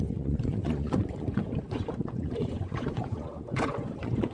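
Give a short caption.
Wind buffeting the microphone over choppy water beside a small boat, a steady low rumble, with a few short knocks and clicks scattered through it.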